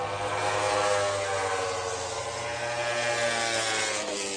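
Racing motorcycle engines running on the circuit, their pitch gliding slowly up and down over a steady low hum.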